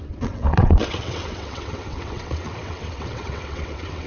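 A loud, low thump just under a second in, then steady water noise and splashing from swimmers doing laps in an outdoor pool.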